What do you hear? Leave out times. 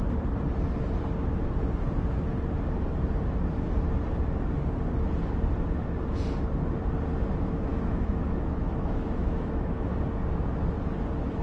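Passenger ferry's engine running steadily: a low drone with a constant hum.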